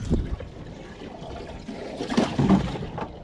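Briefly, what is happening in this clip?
Water splashing and sloshing.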